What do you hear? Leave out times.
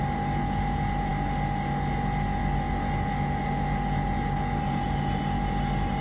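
Freshly-squeezed orange juice vending machine running mid-cycle as it squeezes oranges: a steady high whine over a low mechanical hum, unchanging throughout.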